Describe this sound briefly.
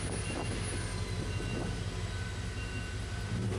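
Infiniti G35 coupe's 3.5-litre V6 with an aftermarket exhaust held at high revs with a loud rasp.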